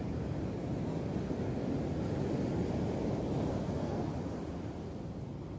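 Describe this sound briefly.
Low Indian Ocean waves breaking and washing over a sandy shore.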